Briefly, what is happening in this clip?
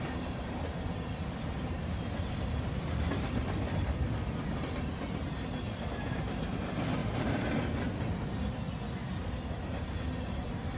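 Loaded covered hopper cars of a freight grain train rolling past close by: a steady noise of steel wheels running on the rails.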